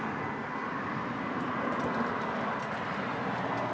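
Steady rushing noise of road traffic, with a few faint clicks about two seconds in.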